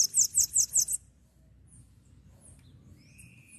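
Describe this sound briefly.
Bananaquit (sibite) singing.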